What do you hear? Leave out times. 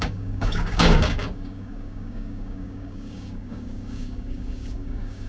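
Steady low hum throughout.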